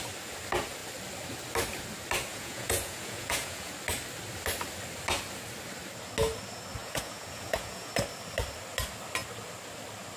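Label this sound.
tool strikes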